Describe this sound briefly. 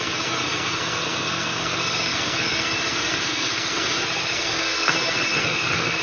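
Electric hand mixer running steadily, its beaters whipping double cream and icing sugar in a stainless steel bowl.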